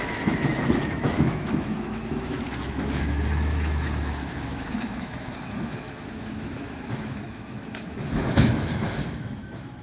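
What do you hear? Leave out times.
Waste Management front-loader garbage truck engine and hydraulics running, with a whine that rises and falls in pitch as the lift works.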